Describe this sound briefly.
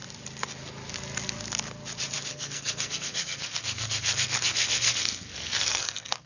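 Dry dirt crumbled by hand and sifted through a plastic basket.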